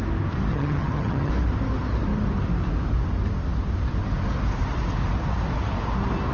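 Steady road traffic noise from passing vehicles on a city street.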